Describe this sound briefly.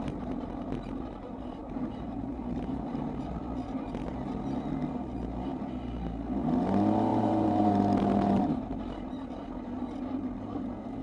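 Off-road vehicle's engine running through sand.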